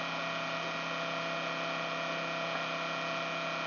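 Small axial cooling fan running steadily at speed: an even hum with several constant tones over airflow hiss.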